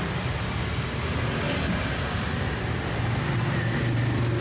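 Low, steady rumble of engines in road traffic, growing a little louder about three and a half seconds in.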